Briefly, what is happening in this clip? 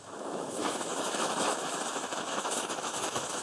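Small ground firework burning on the ice.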